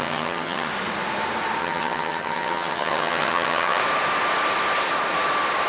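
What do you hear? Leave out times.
Four JetsMunt M166 model jet turbines of a 1/13-scale RC Airbus A380 running with a whine over a steady rush, getting louder throughout. The whine sinks slowly as the turbines spool down.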